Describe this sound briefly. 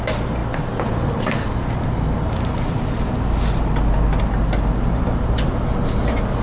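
Handling of a computer power supply being set into a metal PC chassis: scattered light clicks and knocks over a steady low hum.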